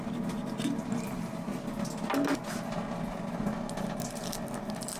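Fillet knife cutting along a sunfish's fin to take out the fin and pin bones: soft scraping and small clicks, with one short louder sound a little over two seconds in, over a steady low hum.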